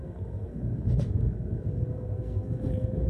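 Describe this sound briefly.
Meitetsu Panorama Super train running on the rails.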